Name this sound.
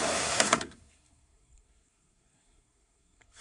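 power tool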